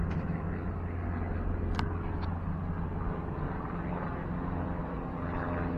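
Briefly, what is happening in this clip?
Light propeller aeroplane passing overhead.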